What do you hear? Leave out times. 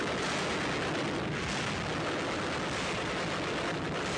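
PT boat deck guns firing at a shore target: a dense, continuous din of gunfire and blasts with single shots standing out now and then.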